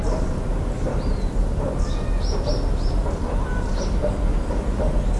Houhokekyo songbirds on Munyeo Island (Saemangeum Area) - Houhokekyo
Saemangeum Area was formally a large wetland that supported many types of migratory and other birds. Roading has reached out over the sea and connected these small islands to the Korean mainland. The area is being heavily industrialized, and much construction can be heard in the distance as this Houhokekyo makes communication calls.
Gunsan, Jeollabuk-do, South Korea, May 2017